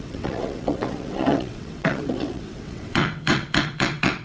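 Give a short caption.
A spoon stirring and knocking against a cooking pot.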